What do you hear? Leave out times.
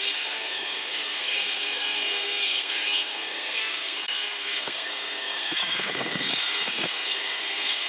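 Handheld angle grinder with a sanding disc sanding a carved wooden vase. The motor gives a high whine that wavers in pitch as the disc is pressed into the wood, over the scratchy hiss of abrasive on wood.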